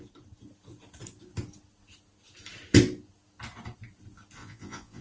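Screws being undone from the steel case of a Union four-lever mortice lock: faint scraping and small metal ticks, with one sharp metal click about three seconds in.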